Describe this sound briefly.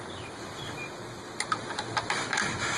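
Light, irregular clicks and taps of small metal and plastic parts being handled and fitted at the top of a GM steering column.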